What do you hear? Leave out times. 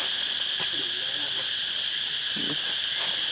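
Steady, high-pitched insect chorus droning without a break.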